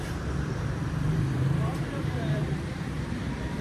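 Busy street ambience: a steady low motor hum with indistinct voices in the background.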